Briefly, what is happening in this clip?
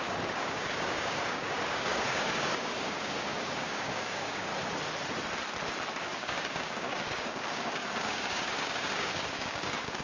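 Strings of firecrackers going off continuously: a dense, rapid crackle of many small bangs.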